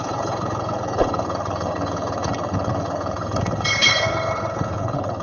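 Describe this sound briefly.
A tractor engine running steadily at an even speed.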